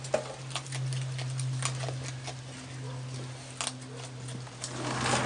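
Raccoons eating dry kibble and sunflower seeds on a wooden deck: scattered small crunches and clicks at an uneven pace, over a steady low hum.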